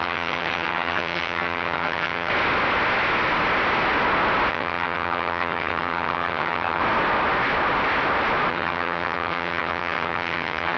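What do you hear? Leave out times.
Steady rush of wind and propeller noise from a Ritewing Mini Drak FPV flying wing in flight, heard through its onboard camera. The electric motor adds faint steady whine tones under the rush.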